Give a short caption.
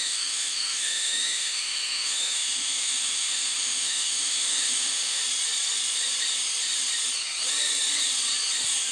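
Revell Technik X-Wing quadcopter drone's four small electric motors and propellers whining in flight, the pitch wavering as the throttle changes.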